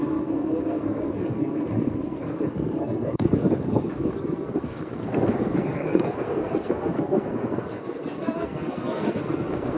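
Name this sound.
wind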